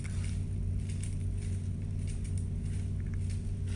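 Steady low mechanical hum, with one sharp click just after the start.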